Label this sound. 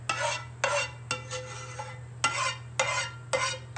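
spoon scraping pan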